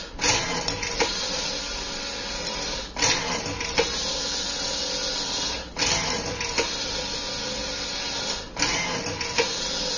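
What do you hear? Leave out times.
Cotton puja-batti wick-making machine running.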